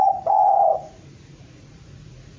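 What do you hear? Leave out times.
Spotted dove cooing.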